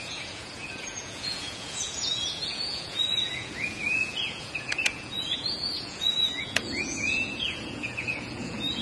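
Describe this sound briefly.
Wild birds calling over and over in short, repeated whistled phrases above a steady background hiss.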